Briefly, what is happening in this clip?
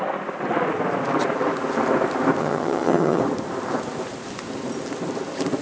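Thunder.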